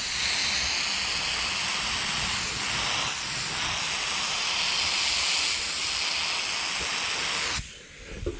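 Paint spray gun hissing steadily as it sprays Spanish gold candy paint. The hiss cuts off abruptly about a second and a half before the end, as the trigger is released, followed by a sharp click.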